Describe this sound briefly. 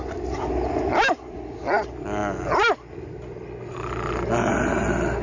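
A Doberman barking at close range.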